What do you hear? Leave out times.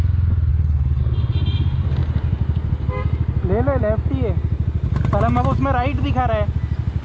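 Motorcycle engine running while riding, heard from the rider's seat with wind rushing over the microphone; its pitch shifts a few times with the throttle.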